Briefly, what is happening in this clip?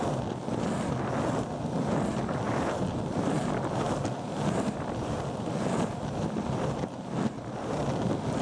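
Longboard wheels rolling over asphalt, a steady rumble close to the wheels, with wind buffeting the microphone and occasional sharp knocks from bumps in the surface.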